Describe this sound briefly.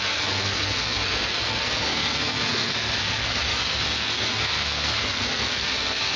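Fountain water jets falling back into the pool: a steady rushing splash of many streams of water.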